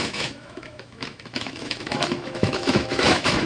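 Rustling and crinkling of a shiny plastic gift bag as a hand rummages inside it to pull out the gift, irregular and growing busier about halfway through.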